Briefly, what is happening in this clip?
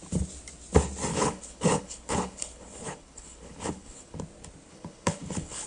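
Hand embroidery: a needle punching through tightly stretched new cloth in a hoop and yellow embroidery thread drawn through it, a series of short rasping rubs with sharp taps and pops between them.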